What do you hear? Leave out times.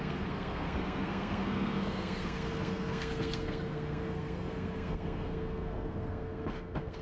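Diesel-hauled passenger train rolling slowly into the station: a steady engine hum with a held tone.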